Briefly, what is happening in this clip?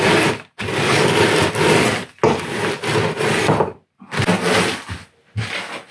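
A wooden rolling pin rolled back and forth over a gallon plastic zip-top bag of Funyuns onion-flavoured corn rings on a wooden counter, crushing them into fine crumbs for fish breading.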